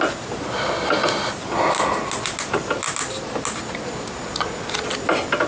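Irregular small sharp clicks from an outside micrometer being closed on a turned steel crankshaft journal, its ratchet thimble clicking as it seats on the shaft to check the 10 mm diameter.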